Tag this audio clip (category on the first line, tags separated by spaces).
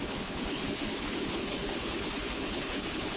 Soundscapes > Nature
artistic-intervention data-to-sound field-recording modified-soundscape raspberry-pi weather-data